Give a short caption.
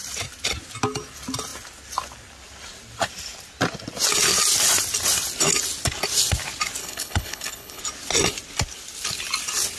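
Kitchen utensils and cookware being handled: scattered sharp clinks and knocks.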